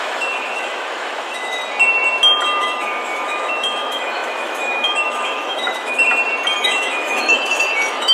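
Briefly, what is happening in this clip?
Wind chimes tinkling.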